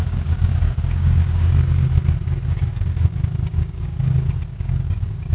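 A steady low rumble and hum with no sharp sounds in it.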